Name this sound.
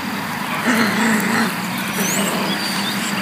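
puppy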